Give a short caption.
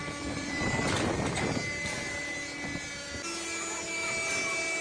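Metal die-casting machine running in a workshop, a steady mechanical hum that shifts pitch in steps.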